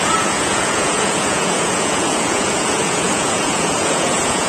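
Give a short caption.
Steady rushing background noise of a large indoor sports hall, even and unchanging, with no clear shouts or footfalls standing out.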